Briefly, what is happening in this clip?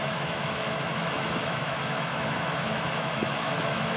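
Claas Jaguar 970 self-propelled forage harvester chopping wheat for silage, its engine and chopping drum running steadily under load, with a Fendt Vario tractor and silage trailer running alongside. A steady drone with held engine tones that grows louder as the machines come closer.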